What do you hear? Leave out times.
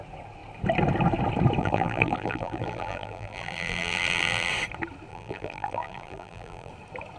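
Scuba diver breathing through a regulator, heard underwater through the camera housing.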